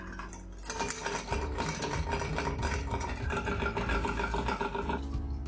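A long bar spoon stirring ice and whisky in a highball glass: rapid, continuous clinking of ice against glass, starting about half a second in and stopping about four and a half seconds in. This is the stir that chills the whisky before the soda goes in.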